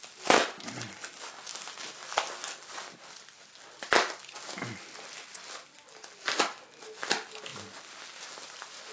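Plastic bubble-wrap packaging being crinkled and torn open by hand, a continuous crackly rustle broken by about five sharp snaps. The wrapping is heavy and slow to rip open.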